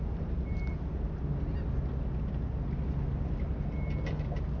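An engine idling steadily with a low hum, with a brief high peep about a second in and another near the end, and a few light clicks.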